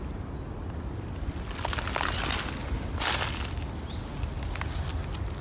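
Footsteps crunching through dry fallen leaves: a few crackling steps starting about one and a half seconds in, the loudest a little past halfway.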